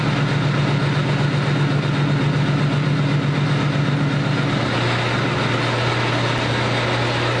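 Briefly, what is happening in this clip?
Metal lathe running with a steady motor hum while a carbide-insert turning tool cuts a nut down to size.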